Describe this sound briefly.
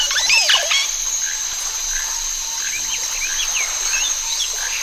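Wetland ambience: a steady high-pitched insect drone.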